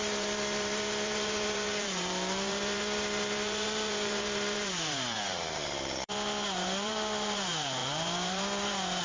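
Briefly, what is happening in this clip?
Stihl two-stroke chainsaw running at high revs as it cuts into a log.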